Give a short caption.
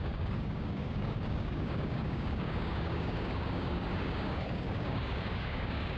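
Kawasaki motorcycle riding at steady speed: the engine runs steadily under heavy wind rush on the microphone, and its note shifts a little now and then.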